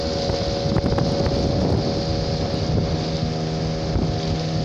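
Engine of a small open motorboat running steadily under way at an even pitch, with wind buffeting the microphone.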